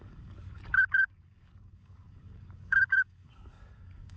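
A waterfowl whistle call, the kind blown for pintail and wigeon, sounded in two pairs of short, high, steady notes about two seconds apart. A low background rumble runs underneath.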